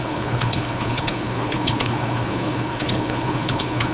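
Clicking at a computer while working through a program's menus: a few short, sharp clicks, mostly in quick pairs, at irregular intervals. A steady low hum runs underneath.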